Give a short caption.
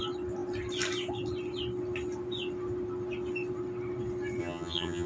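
Small birds chirping, with many short, scattered calls over a faint background.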